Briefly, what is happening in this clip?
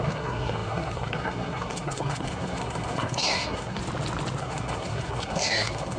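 A big pot of stew peas boiling on the stove, bubbling and popping steadily.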